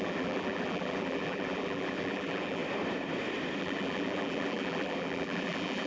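Passenger coaches of a locomotive-hauled train rolling past close by, a steady, even rumble of wheels on the rails.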